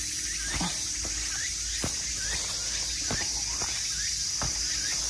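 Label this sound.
footsteps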